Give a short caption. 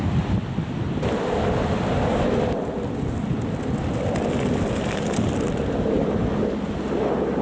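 Heavy wind rumbling on the microphone.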